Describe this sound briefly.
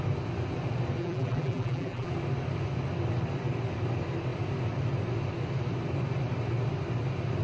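Steady low mechanical hum that does not change, with no other sound rising above it.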